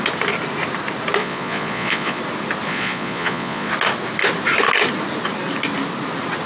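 Colored pencils clicking and rattling against each other and a plastic coffee canister as a small child rummages through them: scattered light taps, with a quick cluster of louder clatters about four to five seconds in.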